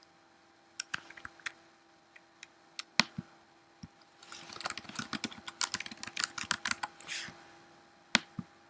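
Typing on a computer keyboard. A few scattered clicks come in the first few seconds, then a quick run of keystrokes from about four and a half to seven and a half seconds in, and two sharp clicks near the end, over a faint steady hum.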